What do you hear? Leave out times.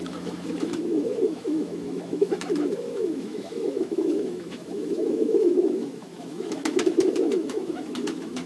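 A flock of Macedonian Dunek pigeons cooing, with many overlapping coos and a few sharp clicks among them.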